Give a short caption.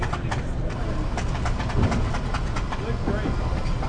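Steady low hum and background chatter of a busy exhibition hall.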